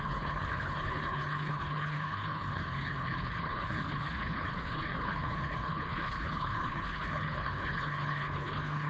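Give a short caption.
Pro-truck dirt-track race car's engine running hard at racing speed, heard from inside the cockpit: a loud, steady drone that doesn't let up.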